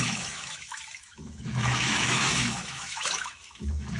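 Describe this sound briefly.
LG Turbodrum WTR807 direct-drive top-loader washing machine agitating a load in water.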